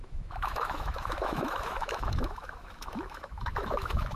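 Wild brown trout splashing at the surface of shallow lake water close in, a run of quick irregular splashes starting about half a second in.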